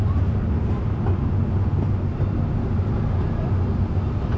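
Casey Jr. Circus Train running along its track, heard from aboard a car: a steady low rumble of the ride vehicle in motion.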